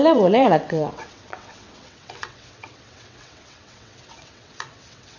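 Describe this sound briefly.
Wooden spatula stirring and scraping crushed chicken and onion masala around a non-stick pan, faint, with scattered light ticks and a low frying sizzle.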